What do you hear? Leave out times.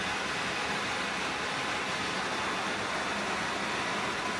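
Airbus A330 freighter's jet engines at takeoff thrust as it rolls down a wet runway: a steady, loud rush.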